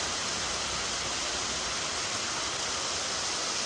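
Steady hiss of rain falling on a wet street.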